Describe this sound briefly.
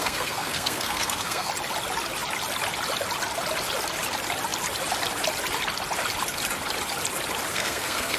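Stream water running steadily, an even, unbroken rush and trickle.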